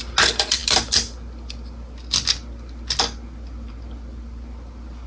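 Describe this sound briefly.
Light clicks and taps of die-cast toy cars being handled and set into the plastic track's starting lanes.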